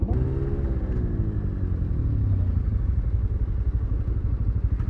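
Bajaj Pulsar 125cc single-cylinder motorcycle engine heard on board at speed, with wind rushing past the helmet. Just after the start its note drops steadily in pitch over a couple of seconds, then runs on lower.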